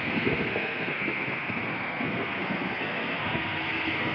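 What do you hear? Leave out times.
Jet airliner engines running, a steady rushing noise with a faint steady hum underneath.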